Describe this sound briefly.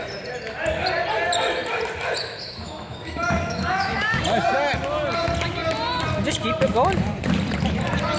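Basketball game sounds in a large sports hall.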